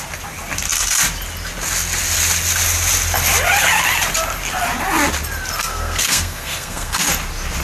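Padded nylon airgun bag being handled and opened: fabric rustling and shifting, with three sharp clicks, about a second in and twice more near the end.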